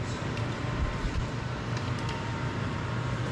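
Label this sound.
handling clicks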